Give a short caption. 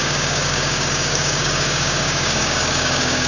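Green compact tractor's engine running steadily at idle.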